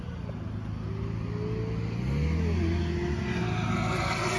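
R32 Nissan Skyline's engine pulling away at low speed, rising in pitch about two seconds in and getting louder as the car passes close by.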